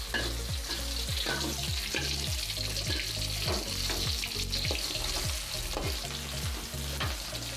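Sliced onion and garlic sizzling in hot oil in an aluminium wok, softening. A metal spatula scrapes and stirs them against the pan in repeated strokes.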